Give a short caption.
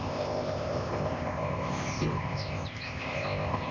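Heavy truck engines running steadily.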